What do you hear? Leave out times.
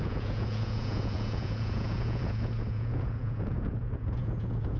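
LLY Duramax 6.6-litre V8 turbo-diesel exhaust at a steady cruise, recorded right at the tailpipe: a steady low drone over road and tyre noise, with wind on the microphone. A faint high whistle rises and falls a few times.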